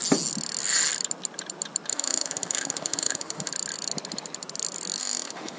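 Fishing reel clicking rapidly and unevenly, with a single knock just after the start; the clicking stops near the end.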